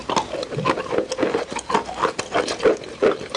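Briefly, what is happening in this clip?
Close-miked chewing of a crumbly dessert coated in black cookie crumbs: a steady, dense run of small crunches and wet mouth clicks.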